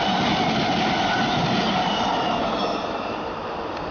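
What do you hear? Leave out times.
Amtrak passenger coaches rolling past at speed: a steady rush of steel wheels on rail with a ringing tone.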